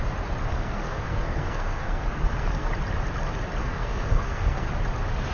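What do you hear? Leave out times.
Steady rushing of a shallow mountain stream flowing over rocks.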